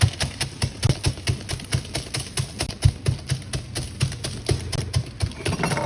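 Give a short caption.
A pestle pounding lemon pieces and ice in a tall cup to make hand-pounded lemon tea.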